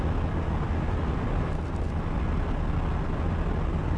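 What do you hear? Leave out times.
KTM Duke 390's single-cylinder engine running without its exhaust, held at steady high revs at around 160 km/h, with heavy wind rush.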